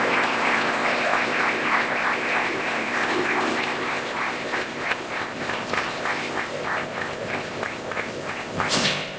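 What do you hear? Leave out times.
Crowd in the stands applauding.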